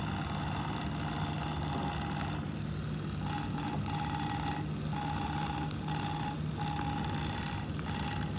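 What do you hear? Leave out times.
Antique Sears, Roebuck Coldwave electric desk fan running: a steady motor hum with a whining high tone, which the owner calls a little noise and puts down to the motor needing fiber washers.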